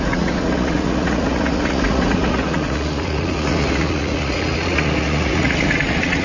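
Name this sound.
truck engine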